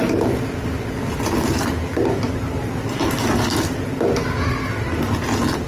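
Hot milk tea poured in a stream back into a pan of boiling chai, splashing every second or two over a steady low bubbling.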